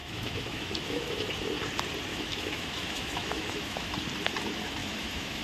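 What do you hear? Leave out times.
Light rain falling: a steady hiss with scattered single drops ticking close to the microphone.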